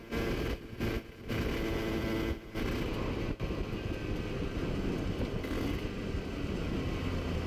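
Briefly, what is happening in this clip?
Two-stroke 70cc-kitted Yamaha TZR 50 engine running under way, heard from the rider's seat, its pitch rising and falling with the throttle.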